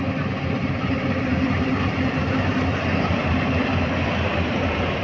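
Rice combine harvester running under load while cutting and threshing: a steady engine drone with dense mechanical noise over it, swelling a little in the middle.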